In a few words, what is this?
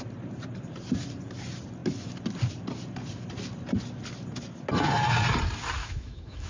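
vacuum cleaner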